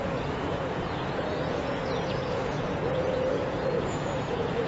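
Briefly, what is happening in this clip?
Outdoor birdsong: low cooing calls repeating throughout, with faint higher chirps.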